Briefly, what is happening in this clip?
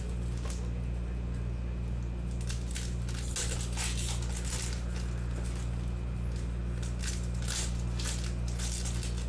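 Foil wrappers of 2021 Panini Donruss Football card packs crinkling and tearing as they are ripped open, short sharp crackles scattered throughout, over a steady low hum.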